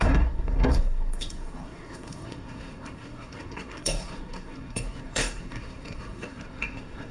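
A metal fork clinking and scraping against a ceramic pasta bowl, several sharp clinks spread out with the loudest near the start, and soft chewing in between.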